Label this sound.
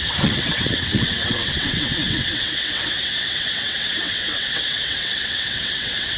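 water splashing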